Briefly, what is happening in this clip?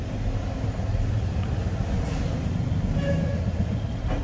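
Steady low vehicle rumble, with a few faint clicks of plastic and cable being handled as a trunk-release cable is clipped into its floor release lever.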